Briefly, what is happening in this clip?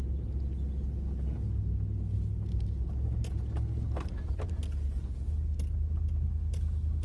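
First-generation Toyota Tundra pickup on studded tyres driving slowly, heard from inside the cab.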